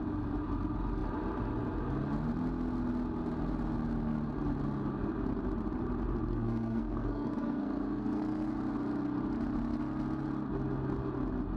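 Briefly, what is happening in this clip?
Datsun 510 race car's engine heard from inside the cockpit under racing load, its note rising and falling repeatedly as the revs climb and drop.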